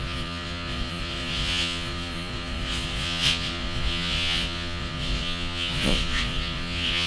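Cranberry juice pouring into a thin plastic glove, trickling in soft uneven swells as the fingers fill.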